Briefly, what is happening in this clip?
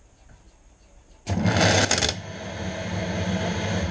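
Boxford lathe running briefly, its motor and change-gear train making a loud mechanical running noise.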